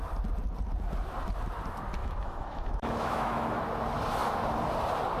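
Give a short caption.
Wind rushing over a bicycle-mounted action camera's microphone while riding along a highway shoulder, a loud, gusting rumble with motor traffic passing in the lanes alongside.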